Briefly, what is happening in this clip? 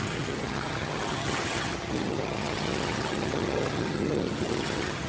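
Wind rushing over the microphone: a steady noise with slow gusts.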